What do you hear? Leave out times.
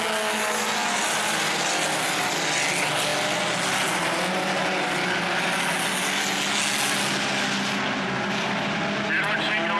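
Several IMCA Sport Compact race cars' four-cylinder engines running at once on a dirt oval, their pitches overlapping and rising and falling as they rev and ease off, over a steady low drone.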